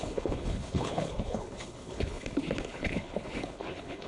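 Footsteps along a grassy trail with clothing and gear rustling, and a few sharp knocks and clicks from the camera being handled.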